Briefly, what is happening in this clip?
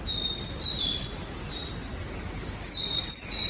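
Forest birds singing in the dawn chorus.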